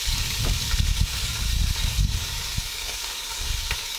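Barramundi chunks frying in oil in a cast-iron camp oven, a steady sizzle, with uneven low rumbling and a few soft knocks over it.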